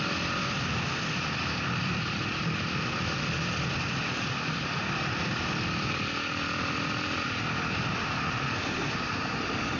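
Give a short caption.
Kawasaki KLR650's single-cylinder four-stroke, fitted with a 42 mm Mikuni flat-slide carburettor, running under way, with wind noise over the microphone.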